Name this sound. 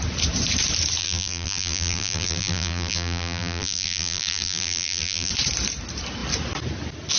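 slime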